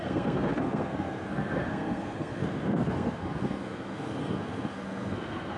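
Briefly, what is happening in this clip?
Wind buffeting the microphone over choppy water, in uneven gusts, with a faint steady engine drone from the ship and tugboat underneath.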